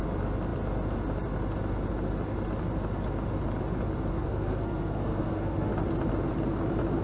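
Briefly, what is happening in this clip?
Semi truck's diesel engine running steadily at road speed, heard from inside the cab with road noise.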